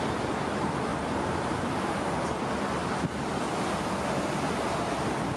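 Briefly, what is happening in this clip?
Steady outdoor noise wash of harbour water and road traffic, with no bird calls.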